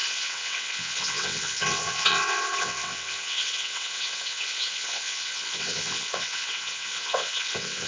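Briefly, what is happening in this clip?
Chopped carrots, bell peppers and onion sizzling in hot oil in a granite-coated pot, with a wooden spoon stirring and scraping through them in scattered knocks.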